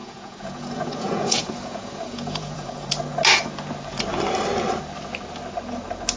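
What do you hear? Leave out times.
Light clicks and taps of a Nokia 6300's plastic and metal parts being handled and fitted together by hand during reassembly.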